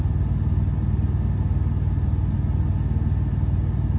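A steady low rumble from a running motor, with a fast flutter to it.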